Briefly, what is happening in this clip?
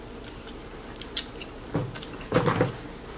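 Close-miked chewing of soft, saucy butter chicken, with wet lip smacks and a few sharp mouth clicks.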